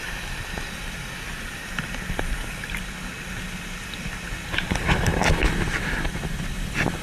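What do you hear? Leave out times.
Muffled underwater sound picked up by a GoPro in its waterproof housing: a steady watery hiss with scattered sharp clicks and knocks.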